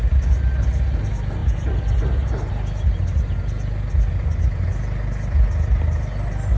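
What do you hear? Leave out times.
Wind buffeting a phone microphone outdoors, a low rumble that rises and falls in gusts, with a few faint clicks.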